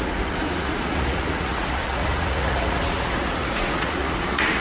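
Steady background rumble and hiss with a low hum, and one sharp click about four and a half seconds in.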